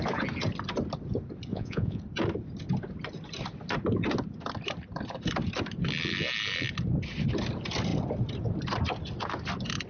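Trolling reel being cranked to bring in a hooked landlocked salmon, irregular clicking mixed with water slapping and splashing against a small boat's hull. A one-second burst of hiss comes about five and a half seconds in.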